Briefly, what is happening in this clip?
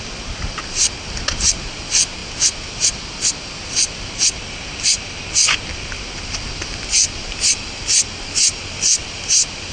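Small stiff-bristled hand brush scrubbing wet concrete.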